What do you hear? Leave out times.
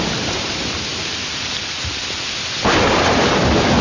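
Thunderstorm: rain falling steadily.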